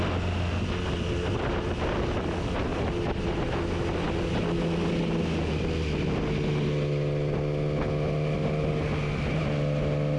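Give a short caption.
Yamaha MT-09's inline three-cylinder engine running under way on a winding road, with wind rushing past.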